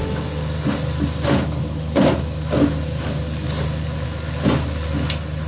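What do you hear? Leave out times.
Spatula stirring and tossing shredded cabbage in a nonstick wok: about a dozen irregular scrapes and knocks against the pan over a steady low hum.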